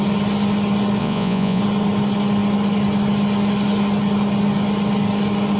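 Steady low electrical hum with evenly spaced overtones, unchanging throughout. A few faint soft swishes of a marker drawing on a whiteboard sound over it.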